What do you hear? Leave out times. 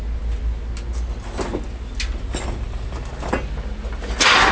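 Footsteps crunching and scuffing over broken concrete rubble.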